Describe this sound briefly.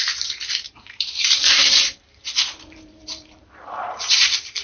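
Granular bonsai substrate being scooped and poured into a ceramic pot around exposed roots.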